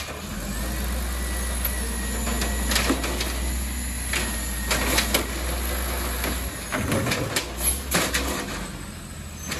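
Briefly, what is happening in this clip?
Automated side-loader garbage truck emptying recycling carts one after another.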